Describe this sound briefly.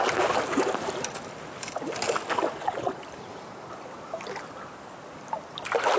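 Water splashing in a shallow river as an Atlantic salmon is tailed by hand and held for release, in several separate bursts.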